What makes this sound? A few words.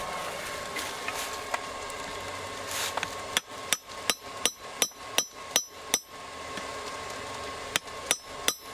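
hammer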